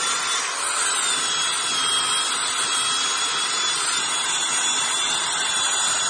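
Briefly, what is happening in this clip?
Electric drill spinning an abrasive wheel brush against carved wood, cleaning out the carved design: a steady motor whine over a scrubbing hiss. The motor's pitch dips and recovers several times as it takes load.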